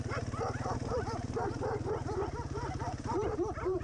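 Several dogs barking over and over, their barks overlapping, over the steady pulsing run of a KTM dirt bike's engine.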